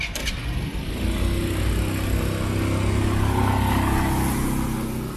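A motor vehicle driving past close by. Its engine hum and tyre hiss swell to a peak about three seconds in, then fade.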